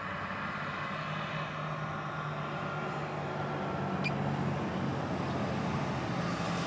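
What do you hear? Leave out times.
Diesel switcher locomotives, a GP15-3 leading an MP15DC, running with a freight train of gondolas.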